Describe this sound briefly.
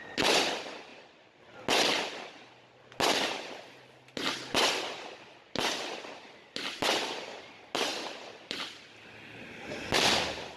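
Legend Fireworks 'Bad Like Crab' consumer firework cake firing.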